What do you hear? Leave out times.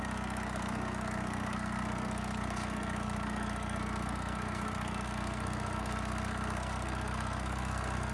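Detroit Diesel 2-71 two-cylinder two-stroke diesel in an old Allis-Chalmers HD5 crawler dozer, running steadily at low speed.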